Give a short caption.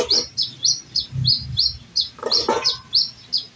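Chickens.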